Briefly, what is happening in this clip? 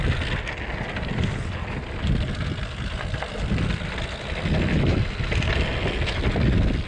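Wind buffeting the microphone over the rattle and tyre rumble of a bicycle riding an off-road trail: a loud, rough rumble with uneven surges.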